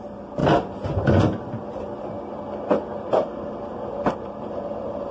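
A few separate knocks and clicks of a bowl against a blender jar as sugar is tipped into the jar, the loudest about half a second in, then the blender lid being set on the jar near the end.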